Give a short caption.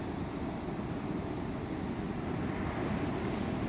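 Heavy storm surf breaking on a sand and pebble beach: a steady low rush of water.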